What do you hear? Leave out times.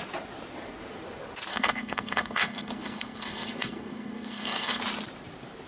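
Bench handling sounds of small metal and plastic parts.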